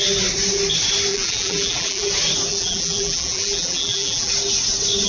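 A board duster wiping chalk writing off a chalkboard: a steady rubbing hiss.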